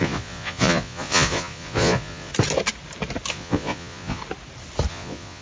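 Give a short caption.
Footsteps going down concrete steps and into long grass: an irregular run of scuffs and taps with rustling between them.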